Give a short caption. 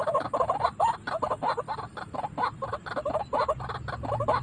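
White-breasted waterhens calling without a break, a loud run of rapidly repeated throaty notes, the bird's 'ruak-ruak' call.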